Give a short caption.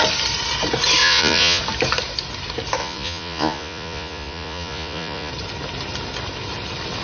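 Lamb pieces browning in ghee with garlic-ginger paste in a stainless steel pot, sizzling as they are stirred with a wooden spoon.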